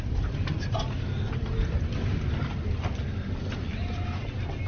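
Steady low rumble aboard a cruise ship, heard in a cabin corridor, with a few faint clicks and taps over it.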